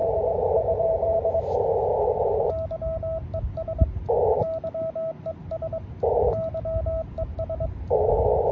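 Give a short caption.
Amateur radio transceiver in CW mode: band hiss heard through a narrow filter.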